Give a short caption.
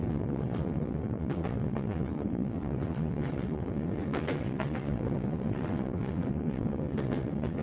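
Passenger train running at speed: a steady rumble of the carriage, with irregular sharp clicks as the wheels pass over the rail joints.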